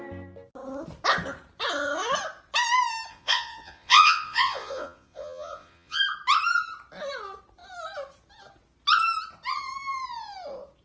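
Young golden retriever puppy howling and yipping: a quick string of short, high-pitched calls, most sliding down in pitch, ending with two longer howls that fall away.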